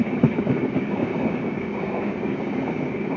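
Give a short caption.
Passenger coaches of a fast train rushing past close by: a steady roar of steel wheels on rail.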